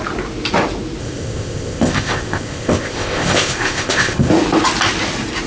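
Scattered light knocks and rustling from produce and packaging being handled inside a cardboard box, busiest in the second half.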